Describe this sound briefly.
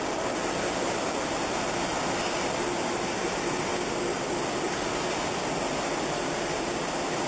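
Six-color screen printing press running: a steady, loud machine noise with a low hum.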